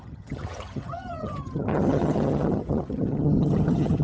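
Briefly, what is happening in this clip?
Shallow sea water splashing around a toddler's feet as he wades, with wind on the microphone.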